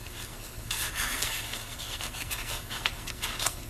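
Paper and cardstock rubbing and rustling faintly as hands slide a photo mat and turn the pages of a handmade scrapbook mini album.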